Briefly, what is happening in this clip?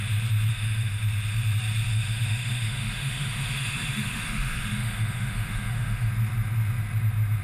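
Wind rushing over the camera microphone during tandem paraglider flight: a steady low rumble with a hiss above it.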